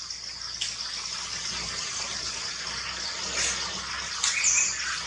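Outdoor forest ambience: insects droning steadily under a constant hiss, with a few short chirps or clicks about half a second in and again near the end.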